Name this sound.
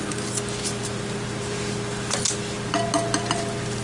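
hand handling tumbler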